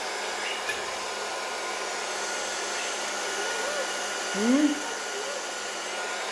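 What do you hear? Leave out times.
Hand-held Revlon hair dryer running steadily, a rush of air with a thin, steady whine, blowing on a wet cockatoo's feathers.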